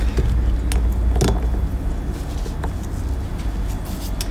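A few sharp metallic clicks and taps of hand tools on a Bing carburettor body clamped in a bench vise, as the threaded jet stock is driven down slowly into it. The loudest click comes right at the start and another about one and a half seconds in, with fainter ones later, over a low steady hum.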